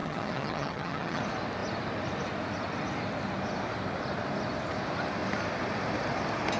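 Steady outdoor background noise, an even hiss with no clear single source, with a couple of faint clicks.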